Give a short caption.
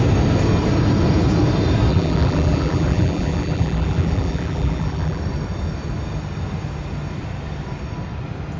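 Electric-hauled double-deck passenger train passing close by: a steady rumble of wheels on rail with clicking over the joints and high-pitched wheel squeal.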